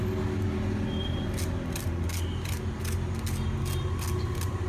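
Knife blade scraping across the crisp fried crust of a rice medu vada, giving a crunchy scratching at about four strokes a second. The crackle starts about one and a half seconds in and shows how crisp the crust is.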